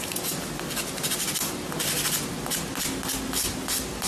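Small 3D-printed resin model kit parts being handled: faint, irregular light clicks and ticks as the hard little pieces are picked up and touch one another and the cutting mat.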